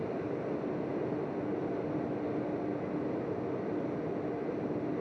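Steady machinery hum: an even rushing noise with one constant low-middle tone held throughout.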